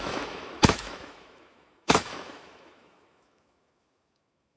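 Three shots from a Franchi Model 48 AL 28-gauge semi-automatic shotgun fired in quick succession, each trailing off in a short echo. The first two come close together and the third about a second later.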